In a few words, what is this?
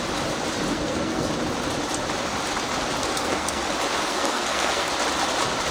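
rain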